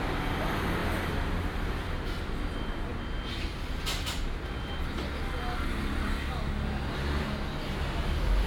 Boguan Rd., North Dist., Taichung City - At the junction of the snack bar
At the junction of the snack bar, Traffic sound
22 March 2017, 13:53